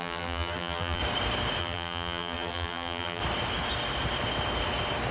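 Low, steady outdoor background noise with a rumble underneath. A faint, thin high whine holds one pitch from just after the start until near the end.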